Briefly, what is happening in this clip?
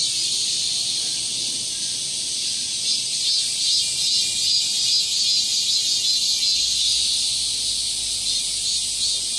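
Many cicadas calling together in the trees.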